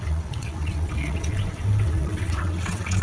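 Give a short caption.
Hot fenugreek-and-nigella-seed water being poured from a steel saucepan through a small mesh tea strainer into a bowl: a faint trickle of liquid.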